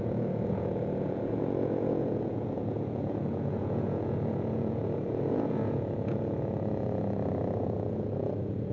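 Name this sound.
motorcycle engine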